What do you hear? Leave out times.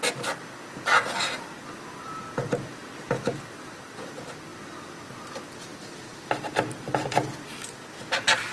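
Paint marker tip scratching and rubbing on weathered wood in short, irregular strokes as letters are written, over a steady low background hum.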